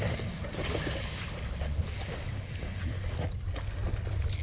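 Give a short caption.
A motor running with a low steady drone, under wind noise on the microphone.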